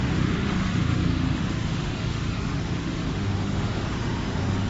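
Steady low rumble of outdoor background noise with no distinct event.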